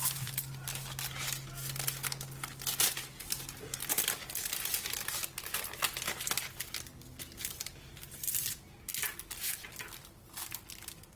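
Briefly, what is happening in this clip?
Clear cellophane packaging and paper sheets handled by hand.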